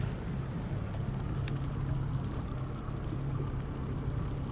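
75 hp Yamaha outboard idling with a steady low hum, under wind and water noise.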